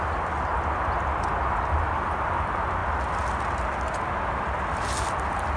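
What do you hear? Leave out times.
Footsteps through brambles and leaf litter, with a few faint crackles of twigs, over a steady rushing background with a low rumble.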